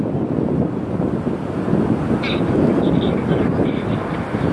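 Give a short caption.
Wind buffeting the microphone: a loud, unsteady rushing noise.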